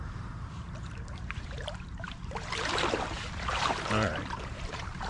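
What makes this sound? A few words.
water splashing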